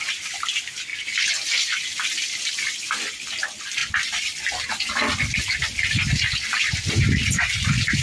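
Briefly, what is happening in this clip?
A Labrador Retriever panting rhythmically during its bath.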